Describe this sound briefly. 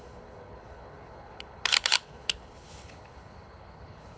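AR-15 dry-firing with a Mantis Blackbeard trigger-reset system: sharp mechanical clicks of the trigger breaking and resetting, some single and some in quick strings of three or four.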